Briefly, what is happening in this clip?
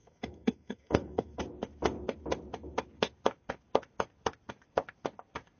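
Flatbread dough slapped and flipped between the hands to stretch it thin.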